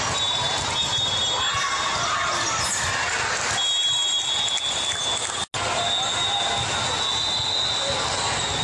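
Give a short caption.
Busy indoor volleyball gym: many indistinct players' and spectators' voices echoing in a large hall, with the thuds of volleyballs being hit and bounced. Short high-pitched squeaks sound again and again.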